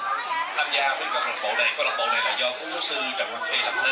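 A man speaking Vietnamese into a handheld microphone, with no other sound standing out.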